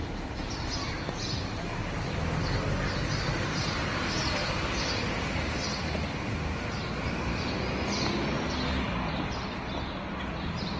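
Small birds chirping repeatedly in quick, short high notes over steady outdoor background noise.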